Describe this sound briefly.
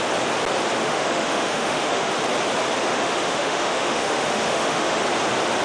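Heavy downpour of rain pouring steadily, an even unbroken rushing noise.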